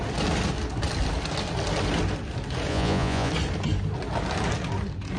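Clear plastic wrapping crinkling and rustling as it is handled, in irregular crackly bursts.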